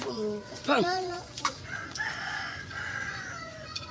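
A rooster crowing: a short loud pitched call about a second in, then one long held crow that falls in pitch at its end.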